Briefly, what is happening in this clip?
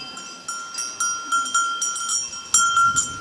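Metal livestock bells on a grazing flock clanking irregularly, several bells of different pitch ringing at once.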